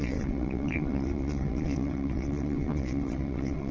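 A cat grooming, licking its raised front paw: faint soft licking and tongue clicks, a couple of them more distinct near the start and about a second in, over a steady low hum.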